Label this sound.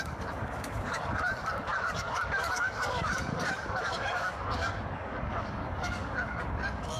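Canada goose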